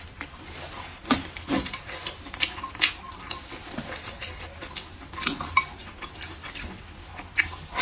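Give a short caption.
Close-up eating sounds: chopsticks clicking and tapping against a ceramic bowl, mixed with chewing and lip-smacking on braised pork ribs and vegetables. The clicks come irregularly throughout.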